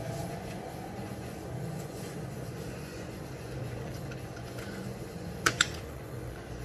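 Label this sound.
room hum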